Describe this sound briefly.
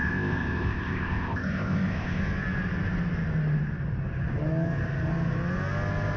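Arctic Cat ZL600 snowmobile's two-stroke engine running along the trail, its pitch rising several times as the throttle is opened.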